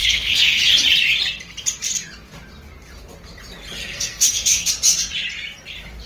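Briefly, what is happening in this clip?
A flock of budgerigars chattering.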